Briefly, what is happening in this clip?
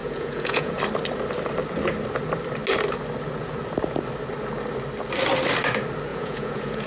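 Pieces of rock crab in their shells being dropped into a pot of curry broth and pushed down by hand.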